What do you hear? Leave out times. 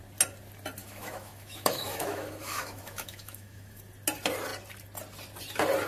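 Spoon stirring chicken and potatoes in a watery curry in a metal pot, with scattered clinks and scrapes against the pot.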